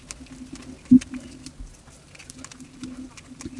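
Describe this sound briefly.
Chunks of reformed gym chalk crumbling as they are squeezed in the hand: scattered small crackles.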